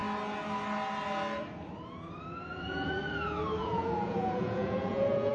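Fire truck siren wailing. At first it holds a cluster of steady tones, then it becomes a single slow wail that rises in pitch to a peak around the middle and falls away again.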